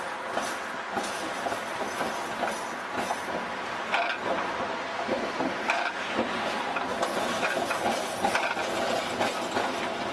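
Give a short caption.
Budapest type UV tram set running past on street track.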